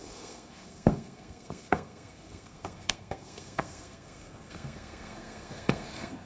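Balls of bread dough being set down and patted by hand onto a floured wooden board: soft, dull thumps at irregular intervals with lighter taps between, the loudest about a second in.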